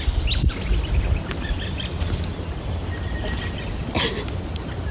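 Birds chirping in the background, with a dull low thump about half a second in and one short, loud sneeze-like burst of breath about four seconds in.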